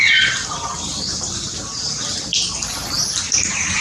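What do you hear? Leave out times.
Short, high-pitched chirps and gliding squeaks come and go.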